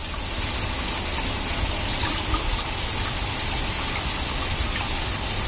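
Water from a row of umbrella (bell) fountain nozzles falling in thin domed sheets onto a pool, a steady splashing trickle that fades in at the very start.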